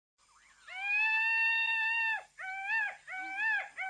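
A high animal call starts about a second in and is held steady for about a second and a half. It is followed by short calls that each rise and fall in pitch.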